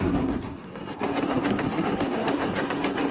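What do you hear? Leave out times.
Xcentric XC29 crushing bucket on an excavator running steadily, its eccentric jaw crushing rock as crushed gravel pours out, with the excavator's engine running underneath.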